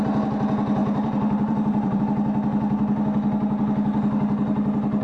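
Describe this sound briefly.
Bajaj Pulsar's single-cylinder four-stroke engine idling with a fast, even beat.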